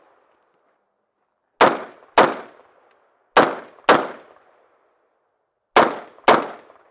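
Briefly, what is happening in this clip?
AR-style semi-automatic rifle fired in four pairs of shots.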